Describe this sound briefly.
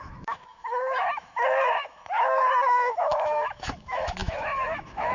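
Young Griffon bleu de Gascogne hounds baying as they work a scent.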